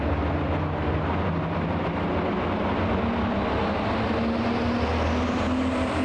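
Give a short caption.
Ford pulling tractor's engine running loud and steady at the starting line.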